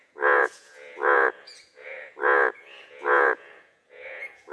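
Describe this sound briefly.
Male Indian bullfrog croaking, its vocal sac puffing out with each call.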